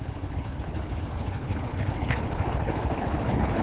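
Street traffic: a motor vehicle's engine running nearby, a steady rumble that grows gradually louder.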